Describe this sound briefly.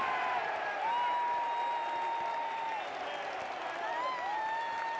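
Football stadium crowd cheering a goal: loud yells from fans.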